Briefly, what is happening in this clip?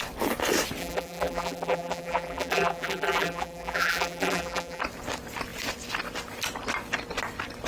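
Close-miked chewing and biting of food, mixed with sharp clicks of a spoon against small bowls.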